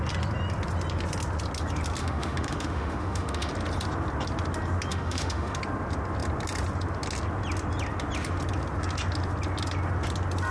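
Steady outdoor background noise with a low hum and scattered crackles and clicks; a few faint short chirps.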